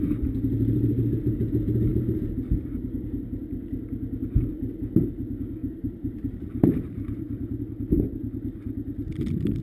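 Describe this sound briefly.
Honda CRF150F dirt bike's single-cylinder four-stroke engine running at idle.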